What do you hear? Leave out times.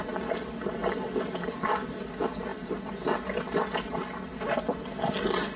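Crisp lettuce leaves crinkling and crackling as they are folded around meat by gloved hands, mixed with close-miked chewing. It is an irregular patter of small crackles with a few louder bursts.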